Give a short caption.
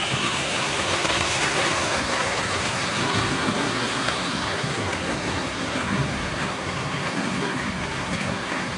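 Model train running on layout track.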